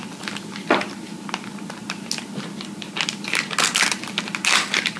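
Lego minifigure blind bag crinkling as hands dig into it to get the figure out: irregular crackles, sparse at first and getting denser and louder in the second half.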